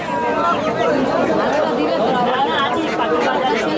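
Several people talking over one another: steady chatter of voices.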